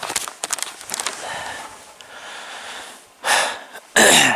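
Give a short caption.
A man breathing hard close to the microphone: a run of heavy, wheezy breaths.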